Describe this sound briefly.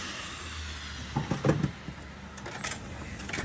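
Steady outdoor background noise. It drops abruptly to a quieter stretch where a street vending machine is used.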